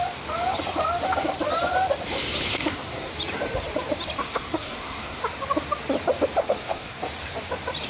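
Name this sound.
chicken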